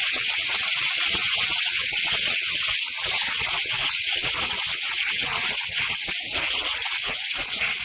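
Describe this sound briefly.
Steady high-pitched hiss, the noise floor of an old VHS recording of a TV broadcast, with only faint, broken sound beneath it and no commentary.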